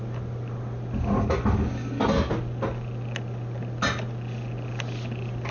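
Scattered sharp knocks and clicks, a quick cluster followed by the loudest one about two seconds in, then single clicks spaced about a second apart, over a steady low hum and a faint high whine that comes back near the end.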